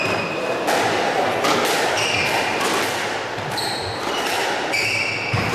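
Squash players' court shoes squeaking on a wooden sprung floor: four or five short, high squeaks as they shuffle and plant their feet, with a few sharp knocks in between, in the echo of a squash court.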